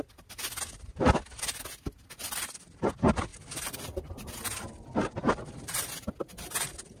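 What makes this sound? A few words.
firewood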